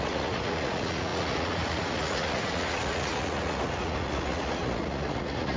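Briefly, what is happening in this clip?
Freight cars of an intermodal train, carrying highway trailers on flatcars and double-stack containers, rolling past loud and steady, with the rhythmic clickety-clack of wheels over rail joints.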